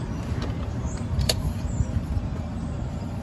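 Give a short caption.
A car's front door latch clicks as the door is pulled open, with a few lighter knocks, over a steady low rumble.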